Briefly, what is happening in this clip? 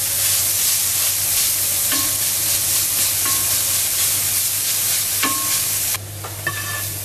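Shredded jackfruit sizzling in oil in a nonstick frying pan.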